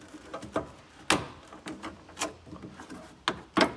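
Plastic trim panel in a Tesla Model S frunk being worked loose by hand against its retaining clips: an irregular series of sharp plastic clicks and knocks, the loudest about a second in and another near the end.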